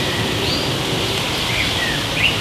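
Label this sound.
pruning shears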